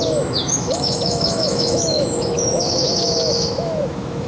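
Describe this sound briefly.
Looped recording of birdsong.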